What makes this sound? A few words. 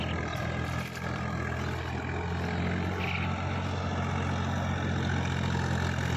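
tractor engine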